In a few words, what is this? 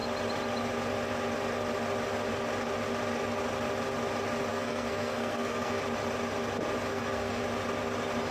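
film projector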